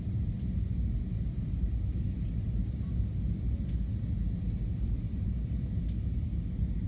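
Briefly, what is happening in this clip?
Steady low cabin rumble inside an Airbus A320-232 on its descent, the airflow and engine noise of its IAE V2500 engines heard from a window seat. A few faint short clicks sound over it.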